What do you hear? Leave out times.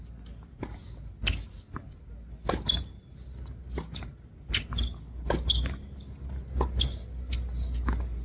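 Tennis rally on a hard court.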